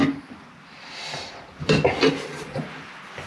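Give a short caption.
Irregular metallic clicks and clinks of hand tools and small steel parts being handled while a small retaining clip is worked into place with locking pliers.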